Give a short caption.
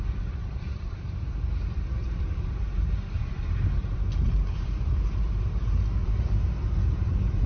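A car moving slowly in stop-and-go traffic, heard from inside the cabin.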